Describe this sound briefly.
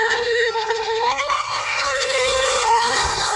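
High-revving 0.4 cu in two-stroke glow engine of an F3T pylon racer screaming at full throttle, a high-pitched whine.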